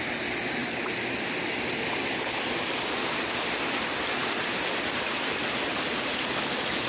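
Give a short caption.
Shallow mountain stream flowing over rocks and boulders: a steady, even rush of water.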